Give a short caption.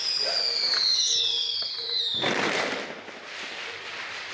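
Distant fireworks.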